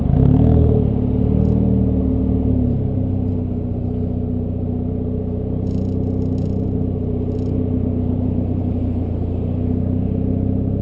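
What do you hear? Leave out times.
2013 Ford Focus ST's turbocharged 2.0-litre four-cylinder running at low rpm through a Borla cat-back exhaust as the car moves at low speed.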